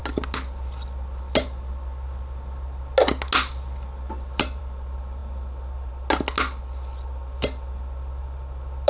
Sound effects > Objects / House appliances
A plastic cookie jar opening and closing.